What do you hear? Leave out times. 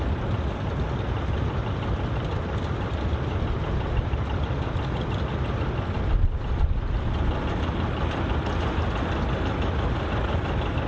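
Vintage farm tractor engines running steadily at low speed as tractors drive past in a line.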